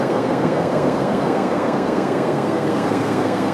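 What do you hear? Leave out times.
Steady, loud machinery noise of a container ship's engine room with the machinery running: an even din with a low steady hum under it that does not change.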